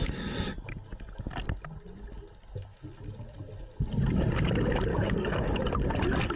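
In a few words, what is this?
underwater bubbles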